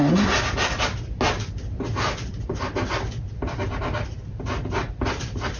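A soft pastel stick rubbing and scratching across pastel paper in a run of short, irregular strokes, faint.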